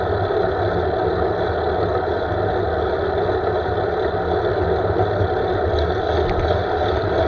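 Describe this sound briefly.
Steady wind rush and road noise on a handlebar-mounted camera of a road bike riding at speed, with no breaks.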